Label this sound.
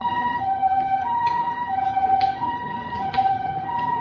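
ambulance siren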